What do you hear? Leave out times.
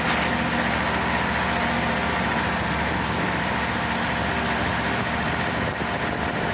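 Heavy truck's diesel engine running steadily at a constant speed while it drives a truck-mounted knuckle-boom crane lifting a pallet of concrete blocks.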